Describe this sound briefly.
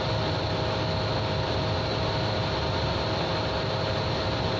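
Single-engine light aircraft's piston engine and propeller droning steadily in cruise, with rushing air, as heard inside the cockpit.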